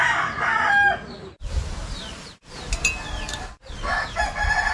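A rooster crowing, once at the start and again about four seconds in, with small birds giving short, falling chirps in between. The sound drops out abruptly a few times where clips are cut together.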